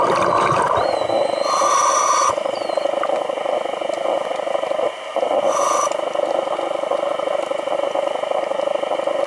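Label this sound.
scuba breathing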